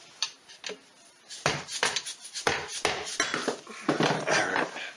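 A run of sharp, irregular hammer taps on a Polaris Sportsman 500 engine crankcase, starting about one and a half seconds in, knocking the case half free of the water pump shaft while a case splitter pulls the case apart.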